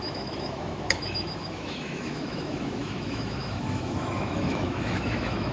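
Steady rustling and handling noise as a phone camera is moved and repositioned, with one sharp click about a second in.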